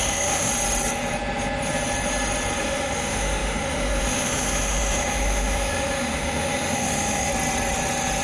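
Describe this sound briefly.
Automatic wood-turning lathe spinning a wooden blank while its cutter shapes prayer beads: a steady machine whine with several held tones under a high hiss of cutting.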